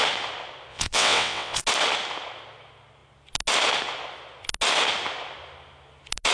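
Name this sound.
pistol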